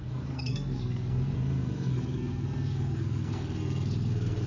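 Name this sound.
engine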